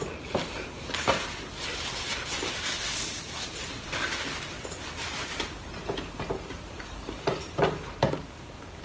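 Close-up eating sounds from a man eating with his hands: chewing and small wet mouth clicks, with fingers working rice on a plate. A louder click comes near the end.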